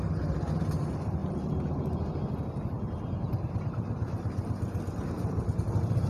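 Steady low engine rumble of a motor vehicle running close by, holding an even level throughout.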